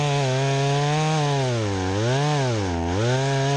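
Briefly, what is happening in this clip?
Stihl MS193T top-handle two-stroke chainsaw running.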